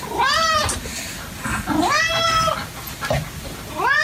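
A kitten meowing three times, each meow rising then falling in pitch, the last near the end.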